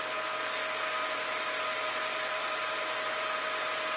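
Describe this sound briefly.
Grizzly G4003 metal lathe running at a steady speed: an even whine of motor and gears over a hiss.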